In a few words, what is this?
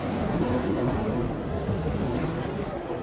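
ocean waves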